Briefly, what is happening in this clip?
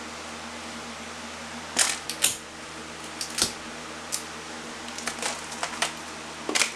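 Box fan running with a steady hum while a wallpapered wall panel is pried and pulled off the studs, giving a string of irregular sharp cracks and snaps.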